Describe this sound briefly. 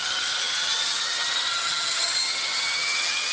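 V-Scan 300 cordless stick vacuum running in auto mode over spilled cat litter.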